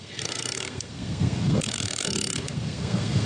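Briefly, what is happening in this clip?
Plastic head of a Rain Bird 5000 rotor sprinkler being turned by hand, with a screwdriver in its arc-adjustment slot: faint rubbing and scattered small plastic clicks as the right stop is set.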